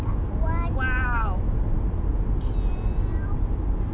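Steady low road and engine rumble inside a moving car's cabin, with a young child's short high-pitched vocal sound about a second in and a fainter one near the end.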